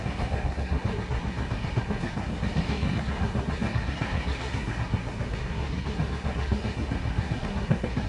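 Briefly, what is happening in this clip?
LHB passenger coach running at speed, heard from beside the coach: a steady rumble of wheels on rail with a rapid, regular pounding from the wheels, the beat of a flat spot worn on a wheel.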